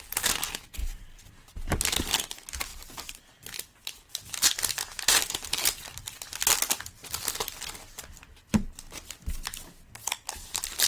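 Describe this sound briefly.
Baseball card pack wrappers being torn open and crinkled by hand in irregular bursts, with the cards inside pulled out and flipped through.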